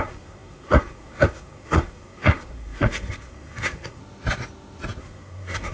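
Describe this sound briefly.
Curved metal dough cutter chopping through a log of bread dough and knocking on a cutting board.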